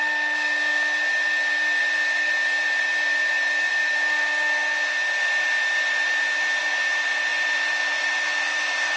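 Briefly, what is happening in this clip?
CNC router spindle running with a steady high-pitched whine while its bit engraves a sheet of acrylic.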